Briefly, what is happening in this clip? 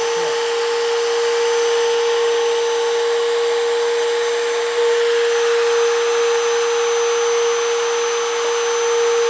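DeWalt compact router running steadily at full speed: a high whine over a dense hiss.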